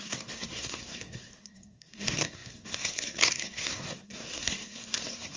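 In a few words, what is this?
bubble wrap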